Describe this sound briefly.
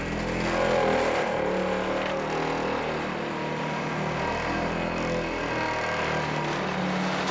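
Liebherr 946 excavator's diesel engine running under hydraulic load, its pitch rising and falling as the machine works.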